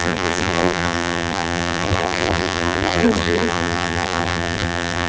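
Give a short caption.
A toddler babbling and cooing in short wordless sounds, over scattered small clicks and knocks and a steady low hum.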